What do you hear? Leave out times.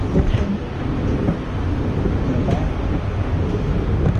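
Los Angeles Metro Red Line subway train pulling into an underground station: a loud rumble.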